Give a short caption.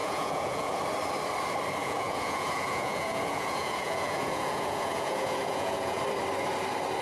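Electric trains running at a station platform, wheels rumbling on the rails.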